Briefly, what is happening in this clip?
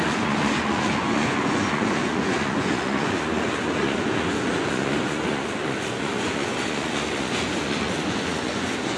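Freight train cars rolling steadily past at close range: steel wheels running and clattering on the rails in a continuous rumble.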